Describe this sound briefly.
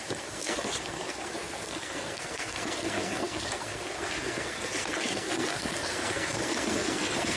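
River water rippling and splashing around an inflatable kayak moving down a shallow, choppy stretch, with small irregular splashes throughout.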